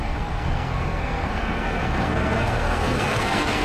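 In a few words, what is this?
bus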